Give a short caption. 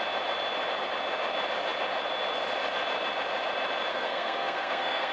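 Diesel locomotives idling at a station platform: a steady engine drone with a constant high-pitched whine over it.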